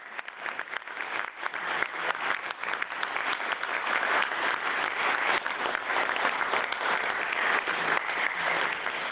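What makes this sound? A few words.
applause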